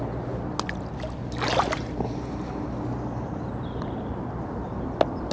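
A short splash of water about two seconds in, over a steady low hum, with a couple of sharp clicks.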